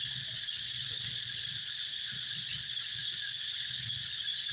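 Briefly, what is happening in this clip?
Steady, unbroken chorus of insects chirring, high-pitched and dense, with faint low rumbles beneath.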